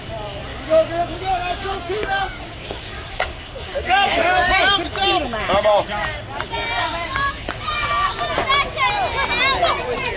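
Players and spectators shouting and cheering with no clear words. A single sharp crack comes about three and a half seconds in, and the yelling turns louder and more excited just after it.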